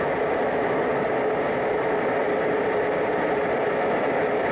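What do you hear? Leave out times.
Renfe series 446 Cercanías electric multiple unit running through an underground station, a steady whine from its electric traction motors over wheel-and-rail rumble, echoing off the station walls.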